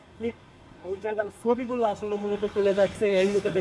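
Speech only: a person talking, with a short pause about a second in.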